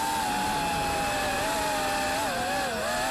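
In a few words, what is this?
drone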